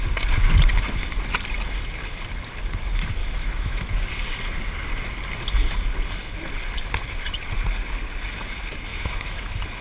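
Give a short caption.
Water washing along the hull of a small El Toro sailing dinghy under sail, with wind gusting on the microphone.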